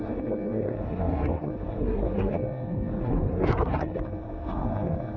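Loud, continuous rush of breaking surf and churning water heard from a waterproof action camera at water level, with wind buffeting the microphone and a sharper splash about three and a half seconds in.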